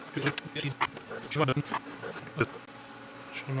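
A DSLR's noisy autofocus motor buzzing in several short bursts as it hunts for focus, with light rustling from a sheet of paper being handled.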